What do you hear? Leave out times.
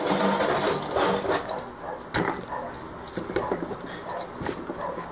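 Kitchen knife cutting up a whole fried chicken on a plastic cutting board: crunching and cracking through the skin and joints, with several sharp knocks of the blade on the board.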